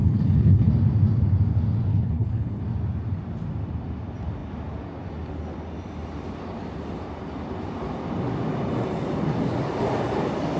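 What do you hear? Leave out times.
Sydney Trains Tangara double-deck electric train arriving in an underground station.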